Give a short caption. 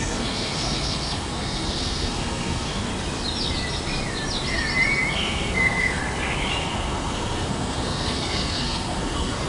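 Songbirds singing at dawn.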